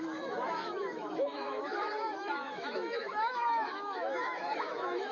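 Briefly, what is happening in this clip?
Several people talking at once: steady, overlapping chatter of adults' and children's voices, with no single voice standing out.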